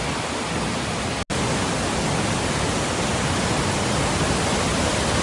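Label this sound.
floodwater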